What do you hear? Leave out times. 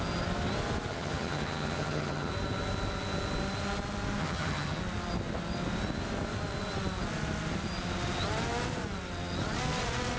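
Storm X3 drone's electric motors and propellers whining up close, from a camera mounted on the drone, the pitch rising and falling continually as the motor speeds change in flight.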